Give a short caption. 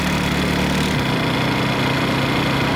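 ATV engine running under throttle as the quad is driven and pushed back up out of a roadside ditch.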